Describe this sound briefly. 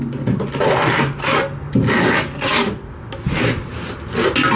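Cement-glue mortar being scraped and spread along ceramic bricks by hand: a run of irregular rasping scrapes.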